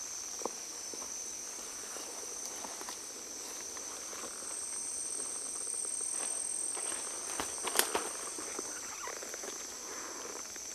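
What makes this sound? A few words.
insects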